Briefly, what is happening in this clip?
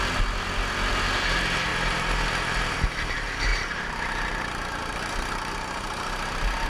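Four-stroke racing kart engine running hard under the driver, its pitch rising on acceleration and dipping into the corners several times.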